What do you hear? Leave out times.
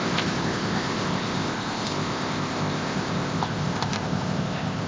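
Steady road traffic noise from the street below, an even rush with a low engine hum running through it.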